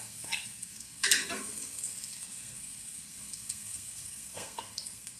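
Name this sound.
chopping, frying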